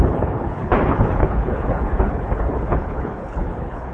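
Aerial firework shells bursting in a dense display: a loud boom about a second in, a few smaller bangs right after it and another near three seconds, over a continuous low rumble of bursts that fades toward the end.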